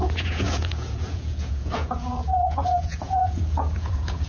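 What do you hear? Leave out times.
Domestic hens clucking at close range.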